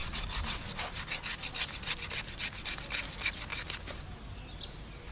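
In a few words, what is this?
knife scraping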